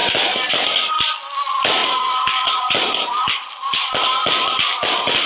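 Aerial fireworks going off in a fast, dense string of sharp bangs and crackles, several a second, with a thin whistling tone through the middle.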